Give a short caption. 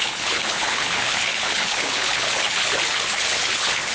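Steady rush of falling water: a waterfall pouring into a pool.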